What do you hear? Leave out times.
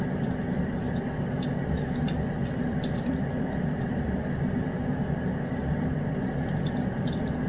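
Lynx point cat eating fried chicken from a hand-held bowl: faint, irregular wet clicks and smacks of chewing and licking. These sit over a steady low hum that runs unchanged throughout.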